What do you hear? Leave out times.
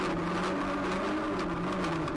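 Junior banger race car's engine under racing load.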